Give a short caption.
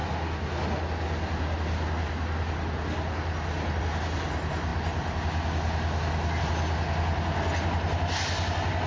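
Freight train hopper cars rolling past with steady wheel-and-rail noise.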